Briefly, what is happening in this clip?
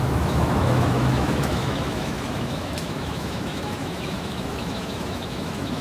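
Steady hiss of frying in a wok and rain.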